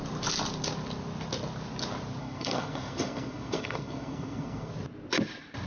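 Steambow Stinger repeating crossbow firing a single bolt about five seconds in: one sharp snap. Before it there are a few faint clicks.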